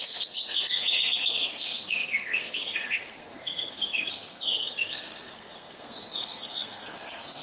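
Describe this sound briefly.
Small songbirds chirping and singing in many short, overlapping phrases.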